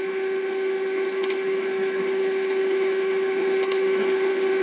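Steady machine hum with a whine, from the cooling fans of running FPGA mining hardware, growing slightly louder. Two mouse clicks come about a second in and again about three and a half seconds in.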